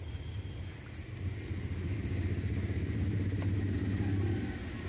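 An engine running steadily, growing louder about two seconds in and easing off near the end, like a vehicle passing.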